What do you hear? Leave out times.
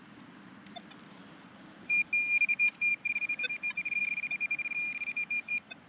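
Metal detector sounding on a buried target: a high, steady-pitched tone chopped into rapid beeps.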